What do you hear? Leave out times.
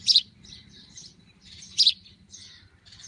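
Young sparrow chirping.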